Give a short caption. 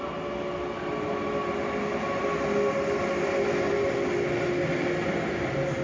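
Container freight train hauled by an electric locomotive passing through at speed.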